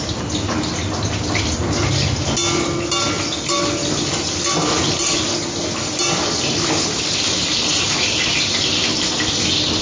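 Chicken frying in hot oil with masala in a karahi, sizzling steadily, while a metal ladle clinks and scrapes against the pan several times as it is stirred: the kosha stage, browning the meat in the spices.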